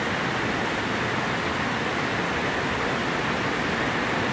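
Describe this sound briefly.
Rain on the metal roof of a steel shop building, heard from inside as a steady, even rush of noise.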